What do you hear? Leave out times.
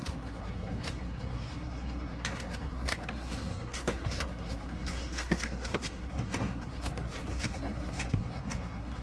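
Irregular clicks, taps and scratchy rattles of western rock lobsters' spiny shells and legs knocking and scraping against each other, the coiled rope and the deck as they are handled, over a steady low rumble.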